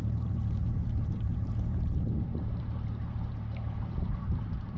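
Bass boat's motor running with a steady low hum.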